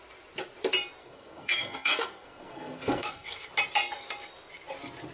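Metal kitchen utensils clinking and scraping in a string of irregular knocks, a few of them ringing briefly, over the faint sizzle of dosa batter cooking on a hot pan.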